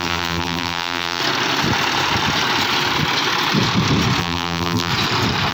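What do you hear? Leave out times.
Tractor engine running steadily while driving a Bharat Baler round baler through its PTO, the baler's pickup and chains working as it gathers loose fibre. The noise is steady and dense.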